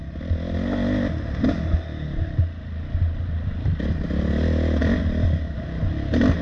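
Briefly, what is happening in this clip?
Off-road dirt bike engine, heard from on the bike, revving up and down continually as it is raced along a rough wooded trail. Frequent short clattering knocks run through it.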